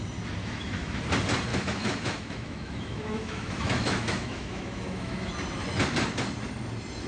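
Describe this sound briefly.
Double-stack intermodal container train rolling past on its well cars: a steady rumble.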